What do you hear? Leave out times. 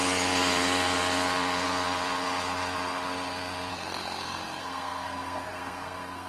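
A passing engine.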